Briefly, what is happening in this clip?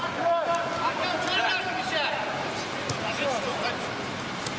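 Players' voices shouting and calling to each other during a football game, over the general noise of play, with a few sharp knocks of the ball being kicked.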